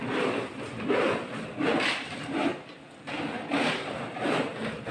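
Steel shovel scraping and digging into a pile of sand and cement mix, in repeated irregular strokes.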